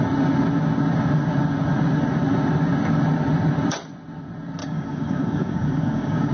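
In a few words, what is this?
hammer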